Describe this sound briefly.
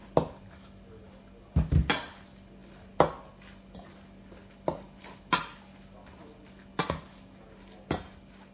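A spoon clinking and scraping against a stainless steel mixing bowl as a wet ground-pork and egg filling is stirred.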